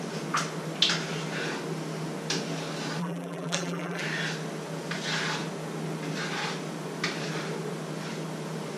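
A cooking utensil stirring and scraping in a pan, with a few sharp clicks and taps against it, over a steady low hum.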